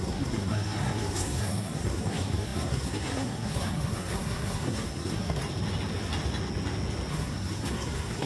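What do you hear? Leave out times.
Loaded freight train rolling past, a steady low rumble of wagon wheels with irregular clicks and knocks as they cross the rail joints, and a thin steady high whine over it.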